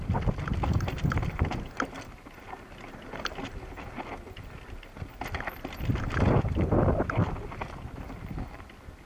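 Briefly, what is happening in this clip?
Mountain bike descending a dry, stony dirt singletrack: tyres crunching over gravel and the bike rattling with many small clicks and knocks over a low rumble, with some wind on the microphone.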